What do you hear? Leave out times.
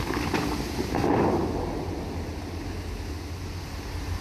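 Bellagio fountain water jets spraying and splashing in a steady rush over a low rumble.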